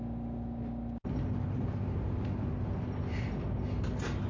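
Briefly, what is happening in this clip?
Interior of a Frecciarossa high-speed train carriage.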